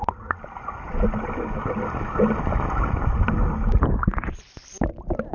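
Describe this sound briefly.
Swimming-pool water heard with the microphone submerged.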